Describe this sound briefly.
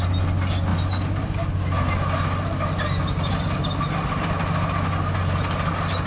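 Heavy diesel earthmoving machinery running steadily, a deep engine drone with a steady high whine over it.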